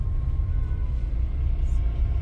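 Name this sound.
car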